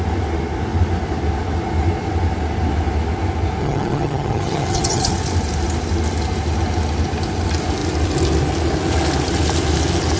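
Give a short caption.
Flour-coated chicken wings deep-frying in hot oil in a steel pot.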